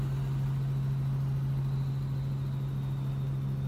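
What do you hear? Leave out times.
Steady drone of a light aircraft's engine, heard from inside the cabin, with a faint high whine above it.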